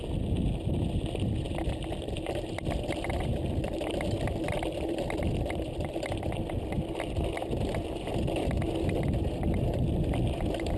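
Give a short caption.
Mountain bike rolling over a loose gravel track: tyres crunching and the bike and camera mount rattling with many small knocks, over a steady rush of wind on the microphone.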